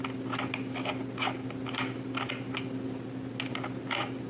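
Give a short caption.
Small socket ratchet with a Torx bit clicking in short, irregular runs as the air cleaner backing-plate screws are driven in.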